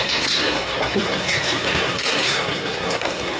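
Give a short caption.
Goats feeding at a metal fence-line feeder of pelleted feed: scattered metallic clinks and knocks as they push against the bars.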